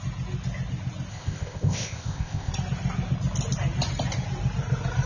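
Diesel engine of a loaded six-wheel dump truck running with a low, pulsing rumble as it creeps closer on a dirt lane, growing slightly louder toward the end, with scattered sharp clicks and rattles over it.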